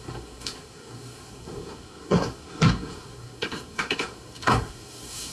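A few sharp clicks and knocks of hard plastic stamping tools being handled on a tabletop: two louder knocks about two and a half seconds in and near the end, with lighter ticks between.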